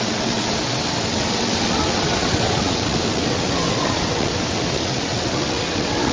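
Metro train pulling out of an underground station, its running and rolling noise a steady, even roar that fills the station, with faint voices of people on the platform.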